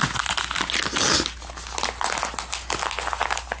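Crinkly treat packaging being handled and opened, a dense, irregular crackling and rustling.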